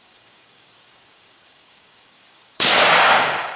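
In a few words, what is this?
insects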